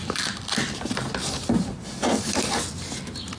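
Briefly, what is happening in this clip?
A sheet of paper being handled, folded and creased, with crisp rustles, crinkles and rubbing along the folds.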